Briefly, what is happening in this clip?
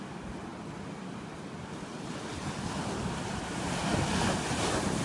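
Pacific surf breaking and washing up the shore, with wind buffeting the microphone.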